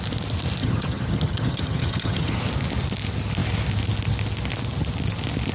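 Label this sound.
campfire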